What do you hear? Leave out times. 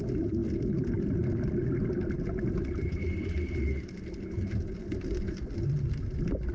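Muffled underwater sound picked up by a GoPro in its waterproof housing.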